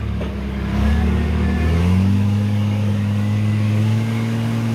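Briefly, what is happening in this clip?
Old log skidder's diesel engine running steadily, heard from the operator's seat.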